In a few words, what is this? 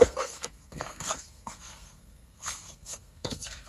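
paper trimmer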